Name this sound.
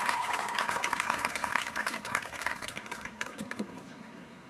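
crowd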